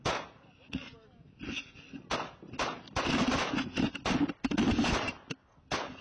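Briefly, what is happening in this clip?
Several handguns firing together on a range: rapid, overlapping strings of shots in dense volleys separated by short pauses, with scattered single shots between them.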